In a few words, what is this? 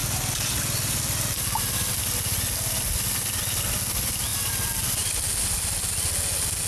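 ambience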